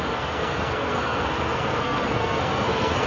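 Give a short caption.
A DB class 111 electric locomotive hauling n-Wagen coaches rolls past close by, with a steady hum as it approaches.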